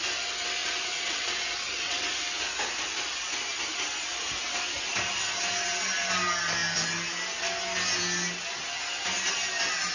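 Corded electric angle grinder with an abrasive cut-off disc cutting steel, a steady high grinding hiss.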